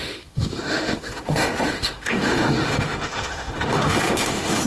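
A farm animal calling, amid scattered knocks and rustling close to the microphone.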